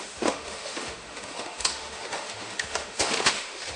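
Cardboard box being opened and handled, with bundled sections of HO Bachmann E-Z Track with plastic roadbed lifted out: a few sharp taps and knocks among rustling and scraping of cardboard.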